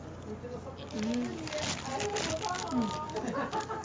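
Indistinct talking, with short crinkling of the paper wrapper around the burger about two seconds in.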